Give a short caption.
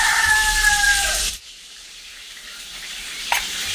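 Chicken nuggets sizzling as they fry in hot oil, with a few light clicks.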